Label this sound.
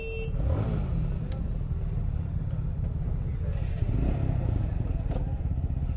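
motorcycle engine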